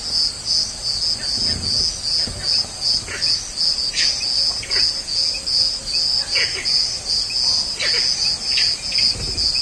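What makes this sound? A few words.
insect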